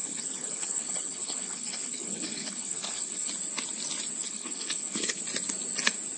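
Steady high-pitched drone of insects in the surrounding vegetation, with a few sharp clicks a little after five seconds in.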